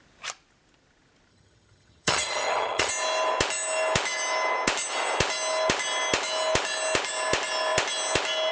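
Glock 21 SF .45 ACP pistol fired in controlled rapid fire, a dozen or more shots at about two a second, with an AR500 steel target ringing a clear metallic tone from the hits. The ringing carries on and fades after the last shot.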